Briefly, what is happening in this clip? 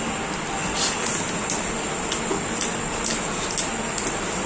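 Eating by hand: soft, irregular wet clicks and squishes as fingers mix rice on a banana leaf and the food is chewed. A faint steady high whine runs underneath.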